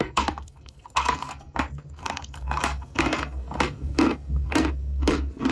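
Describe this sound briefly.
Dry chalk being bitten and chewed.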